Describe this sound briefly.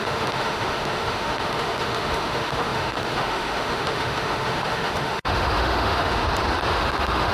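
Rain falling, a steady hiss with many individual drops ticking.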